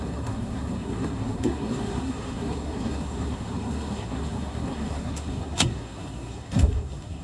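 Boat motor running low and steady with water lapping and trickling against the hull. A sharp click about five and a half seconds in and a short low thump about a second later.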